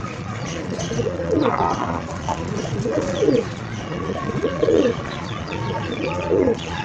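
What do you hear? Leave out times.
Fancy pigeons cooing, many low coos overlapping one another throughout.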